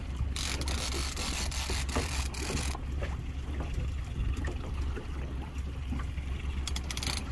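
Wind buffeting the microphone on a small open boat at sea, a steady low rumble with scattered knocks. Two bursts of rushing hiss come through, one lasting about two seconds from about half a second in and a shorter one near the end.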